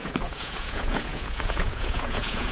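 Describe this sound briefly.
Mountain bike descending a rocky, loose trail, its tyres crunching over stones and the bike clattering with many small knocks.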